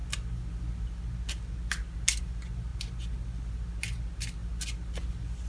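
Tarot cards being handled, giving light, irregularly spaced clicks and snaps as a card is drawn, over a faint steady low hum.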